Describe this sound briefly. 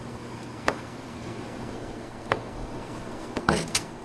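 Steady low electric hum from a running motor, with scattered sharp knocks and clacks as hard candy rope and tools are handled on the worktable, about ten in the first two-thirds and none after.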